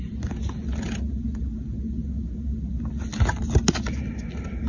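Trading cards being handled: a few faint scrapes and clicks, the loudest cluster about three and a half seconds in, over a steady low hum.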